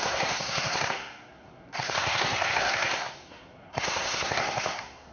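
Colt M4 CQB-R electric airsoft rifle (AEG) firing plastic BBs in rapid full-auto bursts. One burst runs on from before and stops about a second in, a second follows shortly after, and a short third comes near the end.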